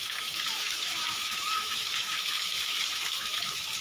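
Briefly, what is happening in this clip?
Steady rain falling on a wet street: an even hiss of many drops.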